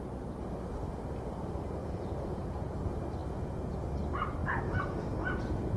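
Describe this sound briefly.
Dog barking in the distance.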